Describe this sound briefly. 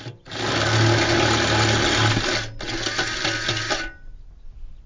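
Cordless drill with a step bit enlarging bolt holes in a metal bucket seat shell: a few short trigger blips.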